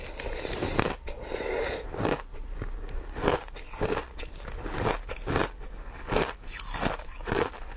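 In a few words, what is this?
ice chewing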